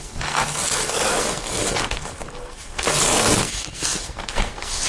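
Paper release backing crinkling and rustling as it is peeled off the adhesive back of a 3D foam brick wall panel, with the foam being pressed and rubbed onto the wall.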